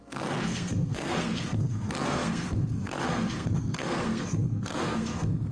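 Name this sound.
rifle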